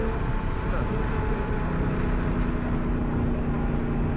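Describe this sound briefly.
Ford Mustang's engine and exhaust running on E85 at a steady cruise, heard from inside the cabin over road noise.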